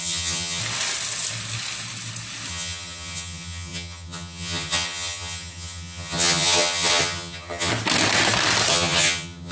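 Dry oat flakes pouring from a packet into a cup, a soft steady hiss, followed in the second half by louder, irregular crinkling of the packet as it is shaken and handled.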